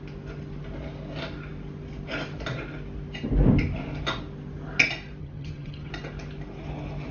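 A knife and fork clinking and scraping on a plate as raw beef is cut into cubes: irregular sharp clicks, the loudest about four and a half seconds in, with a low dull thud just before it. A steady hum runs underneath.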